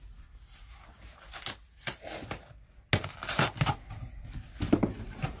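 Paper packaging rustling and crinkling as a mailing envelope is opened and its contents handled, in irregular crackles that grow denser about two and a half seconds in.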